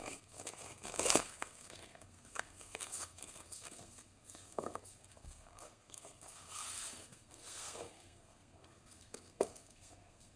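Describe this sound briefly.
Cardboard packaging being torn open by hand and cut with scissors: short ripping and crinkling sounds with sharp snips and clicks at irregular intervals.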